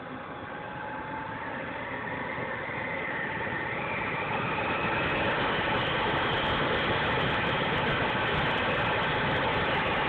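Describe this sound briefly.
Small homemade gas turbine jet engine on a mini bike spooling up.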